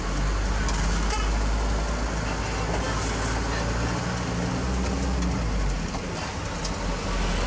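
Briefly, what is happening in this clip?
Mitsubishi Fuso Canter truck's diesel engine and road noise heard from inside the cab while driving, the low engine drone shifting up and down several times as the truck changes speed.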